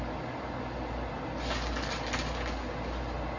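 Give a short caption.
Steady hiss with a low hum from the stovetop and range hood while quesadillas cook.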